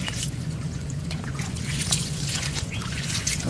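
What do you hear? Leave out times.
A wet cast net being worked through by hand in shallow muddy water: scattered small clicks, crackles and watery splashes and drips as the mesh and debris are handled and the net is lifted, over a steady low hum.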